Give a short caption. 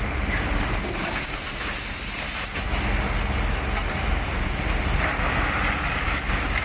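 Diesel engine of a Hyundai compact crawler excavator running under load as it digs gravel, together with the idling engine of a concrete mixer truck.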